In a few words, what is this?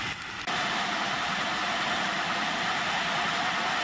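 drill press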